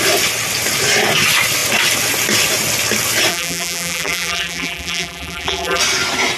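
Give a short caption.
Onions and masala paste sizzling as they fry in a large aluminium kadai, with a flat metal spatula stirring and scraping against the pan.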